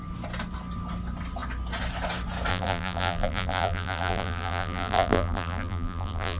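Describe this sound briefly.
Jindo dog eating from a stainless steel bowl: irregular crunching and chewing, with small clicks against the metal bowl.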